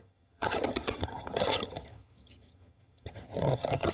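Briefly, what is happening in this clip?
Handling noise from a small toy construction kit: a cardboard box and paper instruction sheet rustling and scraping, with sharp clicks and clinks from small metal tools and parts.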